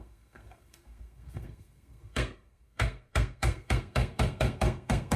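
Small tack hammer tapping a pin into a thin wooden faceplate laid over the bulkheads. A few light handling clicks, then a single strike about two seconds in, followed by a quick, even run of taps, about four a second.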